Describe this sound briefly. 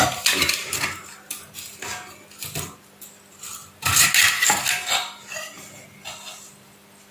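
Screwdriver taking out the screws that hold an LED chip to a flood light's aluminium heat-sink plate.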